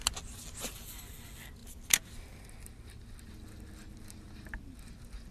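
Handling of a baitcasting rod and reel: a few sharp clicks, the loudest about two seconds in, over a faint low hum.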